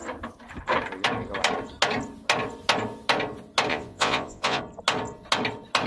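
A steel pipe hammered against a metal part on the auger shaft inside a combine harvester header's housing: steady metal-on-metal blows, about two to three a second, each with a short ring.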